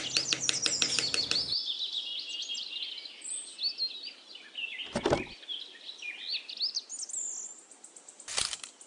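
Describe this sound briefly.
Birds chirping and singing.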